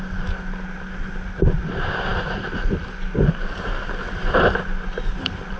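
Water sloshing against a plastic fishing kayak's hull under a steady low hum, with a sharp knock about one and a half seconds in and a couple of softer knocks later.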